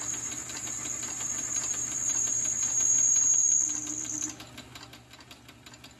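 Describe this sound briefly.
South Bend metal lathe running with its motor humming steadily while a twist drill in the tailstock chuck bores into spinning aluminium bar stock.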